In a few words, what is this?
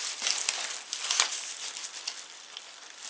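packaging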